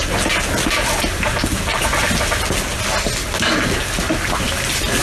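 Knife and long fork cutting and pulling apart a cooked pork butt in a cast-iron Dutch oven: faint, irregular clicks and scrapes of metal utensils against the meat and the iron pot.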